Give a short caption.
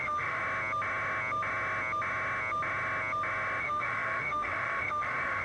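News helicopter's engine and rotor noise picked up on board: a steady whine and hum.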